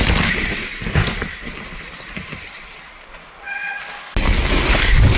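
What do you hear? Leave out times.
Mountain bike rolling down a dirt trail: a steady rumble of tyres on dirt with rattling and knocks from the bike over bumps, and wind on the microphone.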